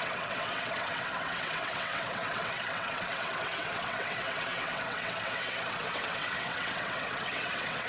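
Boat's outboard motor idling steadily.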